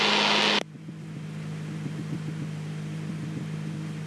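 Extra 300L's engine running steadily at reduced power in the cockpit as the plane slows toward a stall, a low even hum. For the first moment a loud rush of air noise covers it, then cuts off suddenly under a second in.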